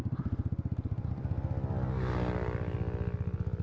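Vespa GTS 300 single-cylinder four-stroke engine breathing through an aftermarket Remus exhaust, running with a steady rapid pulse while the scooter rolls slowly and pulls over to stop. Its pitch shifts about halfway through.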